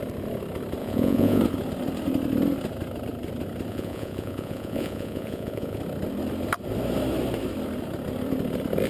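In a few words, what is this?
motorcycle engine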